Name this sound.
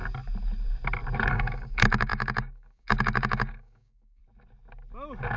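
breathing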